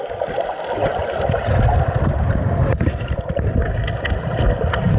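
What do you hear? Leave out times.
River water heard through a submerged GoPro's housing: muffled churning and gurgling of the current with a heavy low rumble and scattered knocks.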